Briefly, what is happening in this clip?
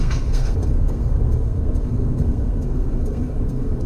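Steady low road and engine drone inside a Nissan Skyline ER34 sedan cruising at highway speed.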